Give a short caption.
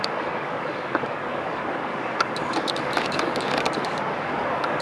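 Steady rushing noise of a jet airliner taxiing at a distance.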